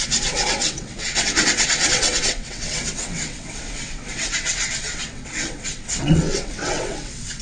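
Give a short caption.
Hands rubbing together close to the microphone.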